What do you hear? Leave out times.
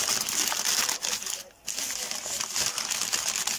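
Plastic packaging crinkling as it is handled: a torn poly mailer and a foil anti-static bag rustle continuously under the hands.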